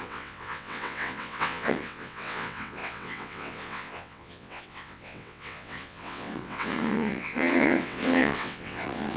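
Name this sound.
puppies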